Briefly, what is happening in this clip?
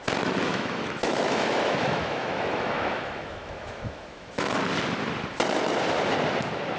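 200 gram consumer firework cake (Mad Ox Dark Matter) firing.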